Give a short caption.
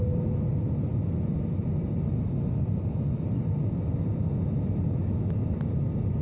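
Steady airliner cabin noise: jet engines and rushing airflow heard inside the cabin on descent, a loud, even rumble.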